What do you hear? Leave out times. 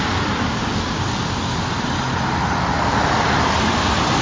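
Road traffic on wet pavement.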